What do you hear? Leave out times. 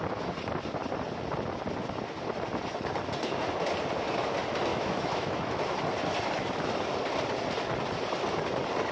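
Passenger train running at speed, heard from the side of a moving coach: a steady rumble of wheels on rail with clicks of the wheels passing over rail joints.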